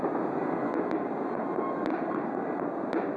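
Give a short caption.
Aerial fireworks display: a quick, irregular string of sharp bangs from bursting shells, more than a dozen, over a steady dense rumble.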